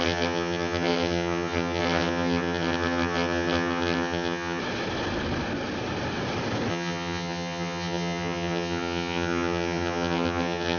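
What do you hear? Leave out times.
Container freight train passing at speed on the nearest track: the steady rolling noise of its loaded flat wagons' wheels on the rails, with no pause from wagon to wagon.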